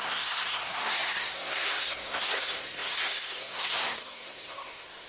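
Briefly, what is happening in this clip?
Hissing of three Estes E16 rocket motors driving a giant spinning helicopter firework as it lifts off.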